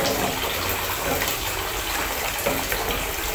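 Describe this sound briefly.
A plastic ladle stirring a thin, watery jelly mixture in an aluminium saucepan, the liquid swishing and sloshing continuously as it heats toward the boil.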